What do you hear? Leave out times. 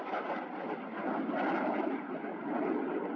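F-35B Lightning II's single Pratt & Whitney F135 turbofan running at high power as the jet passes and banks overhead: a loud, steady jet roar with a rapid crackle through it.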